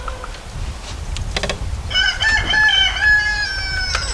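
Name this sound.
rooster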